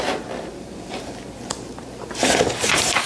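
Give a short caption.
Paper pages of an instruction booklet rustling as they are leafed through, in a few short rustles.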